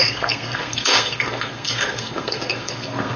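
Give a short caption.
Close-up mouth sounds of someone eating noodles: wet chewing with scattered sharp smacks and clicks, a few of them louder than the rest.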